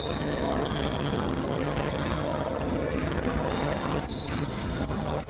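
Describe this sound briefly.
Basketballs bouncing on a hardwood gym floor, with many short high-pitched squeaks of sneakers on the court.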